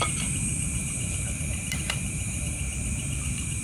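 Night insects chirring steadily at a high pitch, with a few sharp clicks: one just after the start and two close together about halfway through.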